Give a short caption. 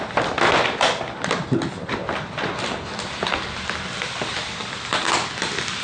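A large sheet of Xpel Stealth matte paint protection film crinkling and rustling in irregular bursts as it is handled and trimmed with scissors.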